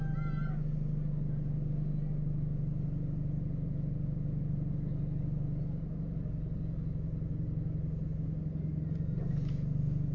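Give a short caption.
Car idling with a steady low hum, heard from inside the cabin.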